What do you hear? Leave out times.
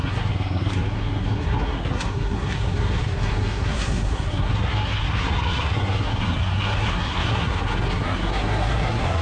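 Wind buffeting the microphone in a steady low rumble, over a continuous rushing noise.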